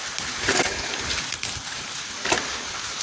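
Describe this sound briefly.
Scattered light clicks and clinks as a Keith titanium pot and its steamer insert are handled and set in place.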